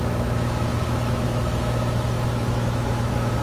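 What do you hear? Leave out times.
Cessna 172's piston engine and propeller droning steadily in level flight, heard from inside the cabin.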